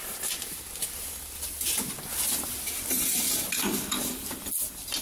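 Metal parts of a MiG-23 fuel filter and its housing clicking and clinking as the filter is worked back into place: a sharp click right at the start, then scattered light knocks that come thicker about three to five seconds in.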